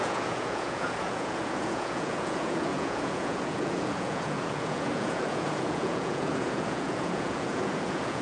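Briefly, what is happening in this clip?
Steady rushing of flowing river water, an even wash with no breaks.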